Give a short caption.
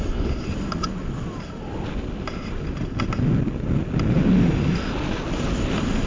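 Airflow buffeting the camera's microphone in flight on a tandem paraglider: a steady low rumble. Voices talk indistinctly at times.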